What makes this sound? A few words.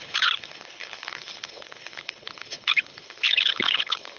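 snow scraping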